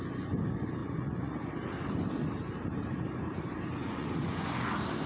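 Steady drone of a motorcycle being ridden, its engine hum mixed with wind buffeting the microphone, with a brief swell of hiss near the end.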